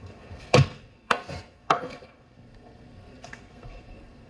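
Chef's knife chopping cabbage on a wooden cutting board: three sharp chops in the first two seconds, then a couple of faint taps.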